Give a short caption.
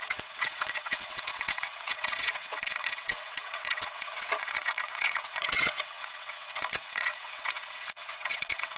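Quick sharp clicks, taps and knocks of hard plastic as a PVC pipe frame is worked by hand.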